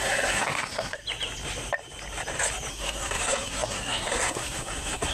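Knife blade shaving and chopping a block of palm sugar against a wooden board: irregular scraping strokes with short knocks of the blade on the wood.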